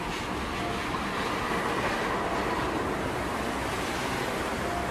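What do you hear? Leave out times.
A locomotive-hauled passenger train runs past at speed close by, with a steady heavy rumble and wheels clattering over the rails.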